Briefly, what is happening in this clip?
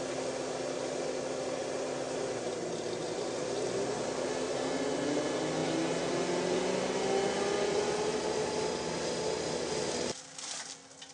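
Bobcat skid-steer with a forestry mower attachment running close by.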